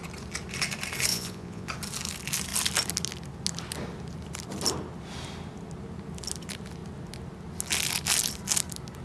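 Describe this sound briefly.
Close handling of a Louis Vuitton canvas-and-leather handbag: its brass zipper being worked, rustling and crinkling, and scattered light clicks and taps of the metal hardware.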